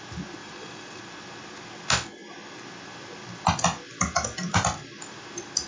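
Computer keyboard typing: a single keystroke, a sharper one about two seconds in, then a quick run of keystrokes about three and a half seconds in.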